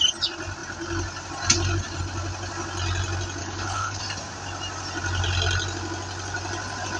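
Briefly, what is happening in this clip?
Belarus 510 tractor's diesel engine running steadily while the tractor works forward through loose sand, with a rhythmic mechanical clatter. It grows gradually louder as the tractor comes closer.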